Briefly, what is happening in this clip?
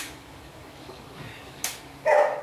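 A dog barking in short runs of two to four barks, with clicks and knocks of hard plastic toy parts being handled and fitted together.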